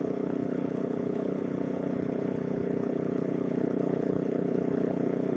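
Motorcycle engine running steadily at cruising speed, an even hum with no change in revs.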